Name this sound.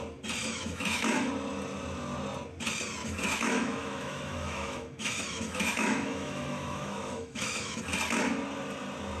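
wick making machine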